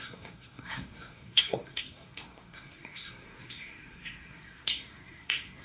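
A child chewing and gnawing a piece of chicken curry held in his fingers: a string of irregular wet mouth smacks and clicks, several a second, the loudest about one and a half seconds in.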